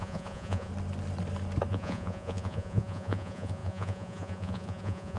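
Steady low hum of an idling game-drive vehicle's engine, with faint scattered clicks.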